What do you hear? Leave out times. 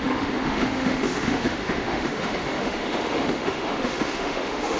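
Freight train passing through without stopping: a loud, unbroken run of wagon wheels rumbling and clattering over the rails, with a few faint steady tones in it.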